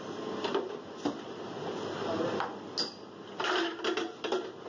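Ice cubes knocking and clattering into a plastic blender jar in a few separate clinks, with a quick run of them about three and a half to four and a half seconds in, over a steady background hum.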